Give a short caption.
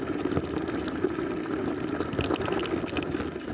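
Mountain bike riding over a snow-covered trail, heard from a camera mounted on the bike or rider: a constant rattling rumble of tyres and frame with frequent sharp knocks over bumps, and wind on the microphone.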